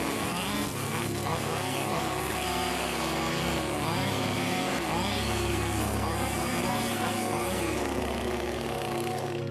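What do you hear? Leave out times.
Stihl FS string trimmer running, its engine speed rising and falling repeatedly as the line cuts grass along an edge.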